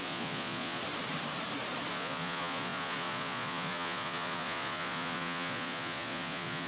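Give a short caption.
A rocky creek rushing over small waterfalls and sheets of bedrock.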